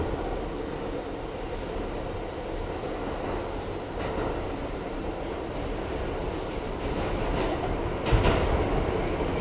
A high-quality NYC subway experience: A 1-Train arrives to the Rector Street Platform, and then the recordist transitions to the inside of the rear train car, and rides to Chambers Street Station.
*If an MTA announcement is included in this recording, rights to use the announcement portion of this audio may need to be obtained from the MTA and clearance from the individual making the announcement.